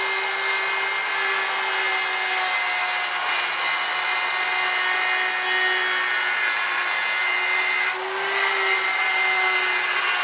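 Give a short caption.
Porter-Cable router running steadily with a template routing bit, cutting a recess into a plywood workbench top: a constant motor whine over the hiss of the cut, wavering slightly in pitch now and then.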